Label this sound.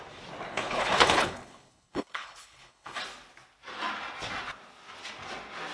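plywood sheet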